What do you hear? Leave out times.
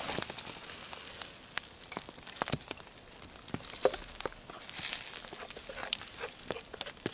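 Food frying in a pan over an open campfire: a light sizzle with a dense run of small crackles and the scrape of a utensil stirring in the pan.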